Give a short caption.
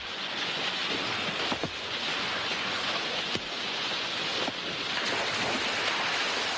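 Soundtrack of a film fistfight.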